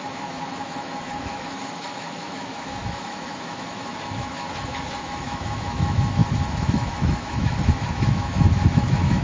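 Steady mechanical hum and hiss from a running motor, joined about five and a half seconds in by irregular low rumbling.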